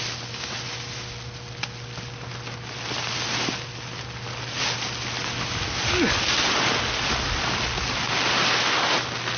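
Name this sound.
plastic sheet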